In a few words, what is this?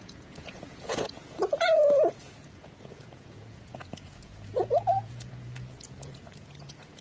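cat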